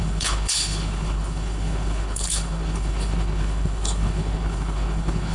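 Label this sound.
screwdriver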